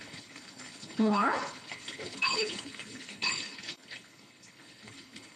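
Breaded catfish frying in oil with a steady sizzle. Two light clinks come through, the first about two and a half seconds in and the second a second later.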